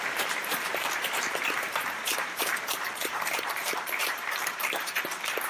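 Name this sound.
applause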